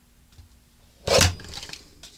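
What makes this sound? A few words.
paper trimmer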